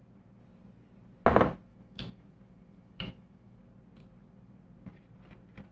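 Handling noises of a snack at the table: after a drink from a paper cup, there are two short, louder knock-and-rustle sounds about one and a half and two seconds in, then a sharp tap about three seconds in as the cup is put down. Faint clicks and ticks follow near the end as fingers pick at fried banana rolls on a plate.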